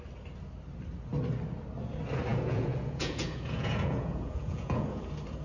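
Steel drums being rolled and tipped on their rims across asphalt, with a few sharp metallic knocks, over a steady low engine rumble.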